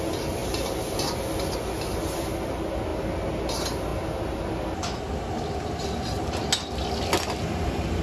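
Metal ladle scraping and clinking against a wok and a plate as a stir-fry is pushed out onto the dish, with a few sharp metallic clinks over a steady background roar of a busy kitchen.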